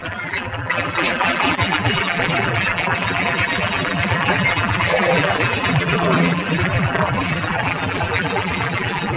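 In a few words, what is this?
stationary engine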